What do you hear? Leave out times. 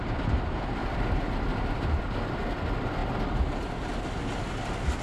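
Heavy rain pounding on a truck's roof and windshield, heard from inside the cab, with a low rumble and occasional thumps underneath.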